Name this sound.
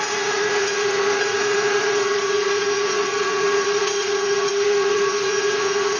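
router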